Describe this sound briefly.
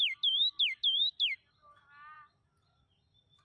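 Yellow-cheeked tit singing: seven bursts of loud, quickly repeated notes, each note slurring sharply downward.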